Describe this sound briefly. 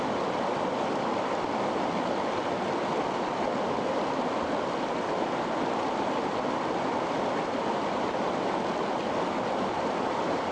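Shallow river flowing fast over stones, a loud, steady rush of water.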